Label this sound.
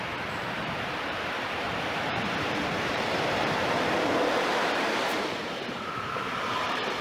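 passenger train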